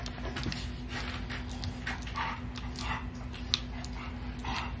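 A three-week-old Rottweiler puppy eating soft puppy mush from a stainless steel saucer, with irregular wet lapping and smacking.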